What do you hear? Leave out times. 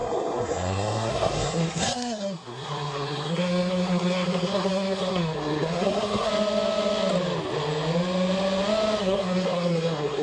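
Small drone's electric motors and propellers, heard from its onboard camera: a low hum while it sits on the ground.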